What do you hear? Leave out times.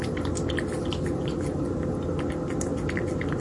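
A cat eating dry kibble: faint, irregular crunches and small clicks of chewing, over a steady low hum.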